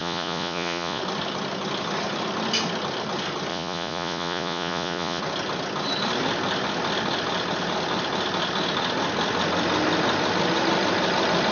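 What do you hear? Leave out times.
Diesel railcar heard from inside its passenger cabin: a steady engine rumble and running noise that grows gradually louder.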